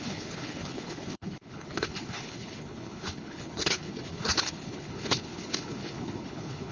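Paper towel being cut with small scissors: a series of short, sharp snips, about seven in all, the longest a little past the middle.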